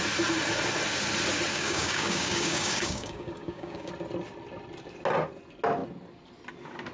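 Kitchen tap running into a stainless steel sink as a clear plastic juicer part is rinsed under the stream, cutting off suddenly about three seconds in. About two seconds later come two sharp knocks about half a second apart.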